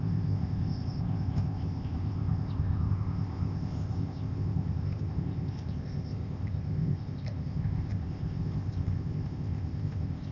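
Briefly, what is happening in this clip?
Riverbank ambience: a steady high drone of insects over an even low rumble, with a few faint scattered clicks.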